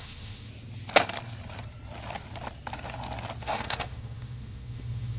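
Plastic toy dump truck being dragged over gritty dirt, its wheels and body scraping and crunching on the grit in short spells, with one sharp click about a second in.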